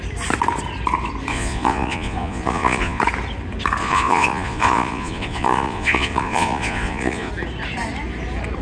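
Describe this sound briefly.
Long pickleball rally.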